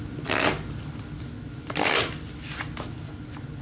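A tarot deck being shuffled in the hands: two short rustling shuffles about a second and a half apart, the first about half a second in.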